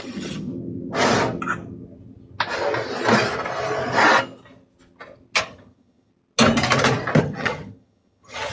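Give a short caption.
Metal baking pans and the door of a gas-range oven being handled: rustling and scraping as the oven is opened and the pan set is slid in.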